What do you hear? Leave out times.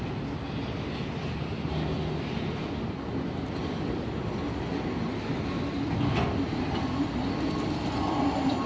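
Freight train of autorack cars rolling past with a steady rumble and wheel clatter.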